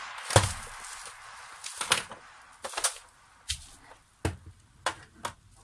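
Hard plastic parts of a Roomba 580 robot vacuum handled and fitted together as its top cover is set back onto the body, giving about seven sharp, irregularly spaced clicks and knocks.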